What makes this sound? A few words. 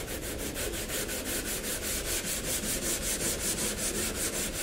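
sanding block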